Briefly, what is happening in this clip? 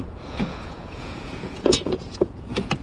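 A yellow plastic fish-measuring board is picked up and handled against the kayak's plastic deck, making a quick series of about six hard knocks and clatters. Under them runs a steady rumble of wind on the microphone and water around the hull.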